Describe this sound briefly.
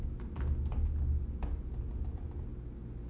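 Typing on a computer keyboard: irregular bursts of key clicks, each keystroke carrying a dull thud, with short pauses between bursts.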